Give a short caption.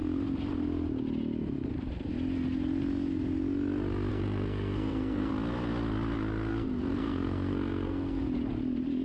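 Yamaha Raptor 700 quad's single-cylinder four-stroke engine running under way while being ridden, its pitch rising and falling again and again as the throttle is opened and closed.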